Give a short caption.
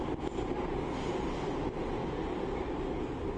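MARTA rapid-transit rail car running at speed, heard from inside the car: a steady rumble of wheels on track.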